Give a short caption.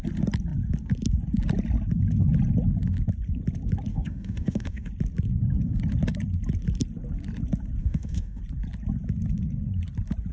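Muffled underwater noise picked up by a submerged phone microphone: a dull, low water rumble that swells and eases slowly, with faint scattered ticks.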